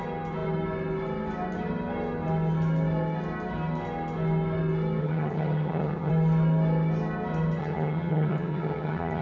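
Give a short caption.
A heavy ring of six church bells, cast by John Taylor & Co in 1925 with the tenor in E-flat, rung full circle in changes. The strokes follow one another in a steady, unbroken rhythm, each overlapping the ringing of the last, heard from the ringing chamber below the bells.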